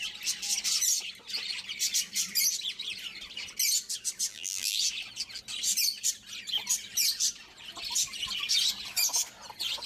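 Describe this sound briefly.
Small birds chirping.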